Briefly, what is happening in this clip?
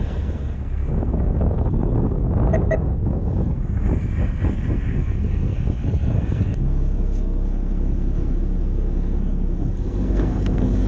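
A fishing boat's engine running, with wind buffeting the microphone and sea noise around the hull.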